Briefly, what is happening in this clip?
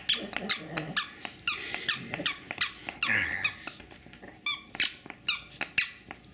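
A plush toy's squeaker squeaking over and over as a Chihuahua bites and tugs at the toy.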